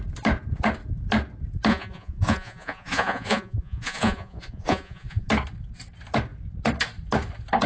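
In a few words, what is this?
hammer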